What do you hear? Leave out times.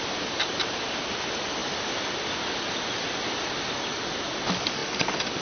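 Steady rushing of waterfalls pouring down limestone cliffs, heard from a distance as an even hiss.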